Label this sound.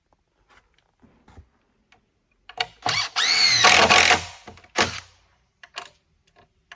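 power drill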